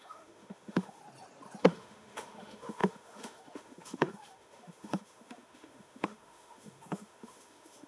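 Embroidery needle piercing thin canvas stretched drum-tight in an embroidery hoop, a sharp tap about once a second at an uneven pace, as single strands of floss are stitched.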